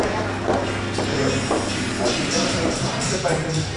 Hamburg-Altstadt, Hamburg, Tyskland - Lobby of Sofitel
Sofitel had a very special mood, when i was waiting in the lobby, so i thought why not share it.
6 March, 20:00